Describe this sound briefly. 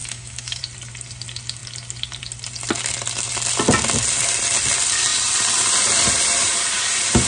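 Aromatics sizzling in hot oil in a nonstick frying pan, with a wooden spatula tapping and scraping the pan.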